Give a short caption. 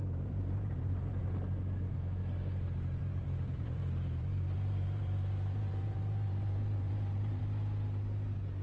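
ATV engine running steadily as the quad rides along.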